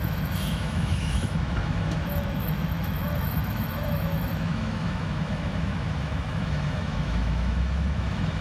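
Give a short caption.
Steady low road and engine rumble heard from inside a moving car.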